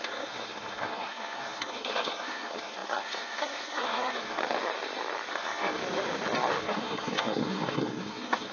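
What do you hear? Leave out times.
Skis sliding over a packed snow track while towed up a surface drag lift: a steady scraping hiss with many small clicks.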